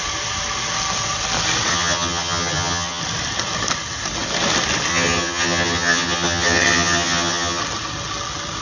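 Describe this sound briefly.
YouNoMow E-2 robotic mower running as it drives across grass, a steady mechanical whine with several held tones.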